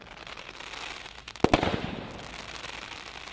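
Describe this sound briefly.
Brothers Sound Doctrine 32-shot 500 g firework cake firing.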